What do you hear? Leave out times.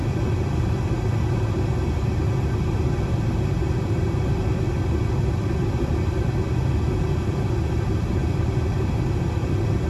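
Steady drone of an airliner's engines and rushing air heard inside the passenger cabin during the climb after takeoff, heaviest in the low range.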